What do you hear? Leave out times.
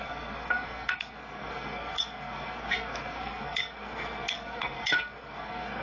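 A metal spoon clinking and scraping against glass food containers as rice is scooped in.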